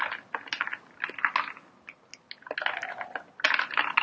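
Drinking from an aluminium can of fizzy Diet Coke: bursts of crackling fizz and sloshing liquid, about five in all, with short gaps between swigs.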